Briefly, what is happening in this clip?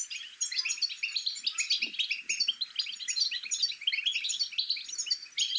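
European goldfinches twittering: a rapid, unbroken chatter of short high chirps and trills, the subsong used to stir other goldfinches to sing.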